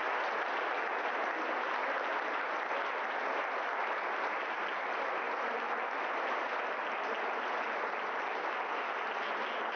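Audience applauding steadily after a speech, dying away at the end.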